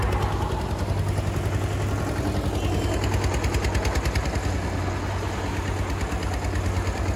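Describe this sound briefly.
Eicher 242 tractor's diesel engine pulling hard under heavy load, with a rapid, even exhaust beat and a low drone throughout.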